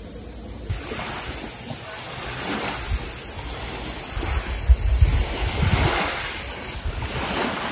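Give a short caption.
A cicada chorus buzzing steadily and high-pitched.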